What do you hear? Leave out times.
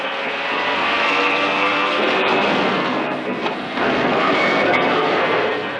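Sherman tank on the move: its engine runs and its tracks clatter, with a few steady whining tones over the noise.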